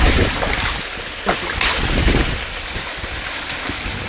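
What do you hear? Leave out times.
Wind buffeting the microphone, a fluctuating low rumble over a steady rushing hiss, with a few scattered clicks and knocks.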